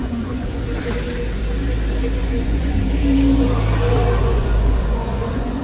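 Forklift engine running as it drives past close by carrying a log, loudest about halfway through. A thin, steady high-pitched whine sits over it.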